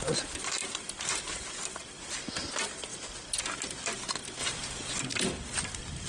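Irregular clicks and light scrapes from hands working an adjuster pulley on the wire of a maple sap mainline.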